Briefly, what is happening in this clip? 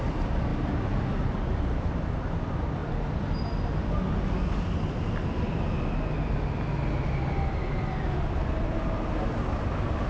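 Street traffic with city buses passing close by over a steady low rumble. Bus engines rise and fall in pitch as they move off.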